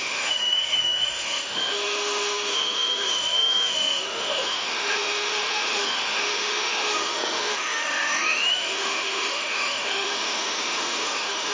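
Cordless sliding miter saw running and cutting through wooden boards, a steady high whine over the sawing noise. The whine dips in pitch once, about eight seconds in, then comes back up.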